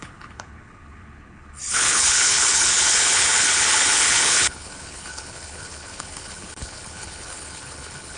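Chicken breast marinated in soy-sauce koji sizzles loudly in hot oil in a frying pan once it is laid in, about one and a half seconds in, after a few light clicks. About three seconds later it drops suddenly to a quieter, steady sizzle as the chicken browns.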